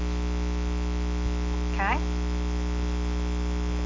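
Steady electrical mains hum, a low drone with a ladder of even overtones that does not change.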